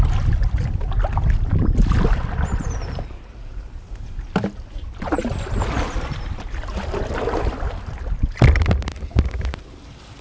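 Kayak paddle strokes splashing and dripping in the river water, a stroke every couple of seconds. Wind rumbles on the microphone over the first few seconds, and a few faint high chirps come through.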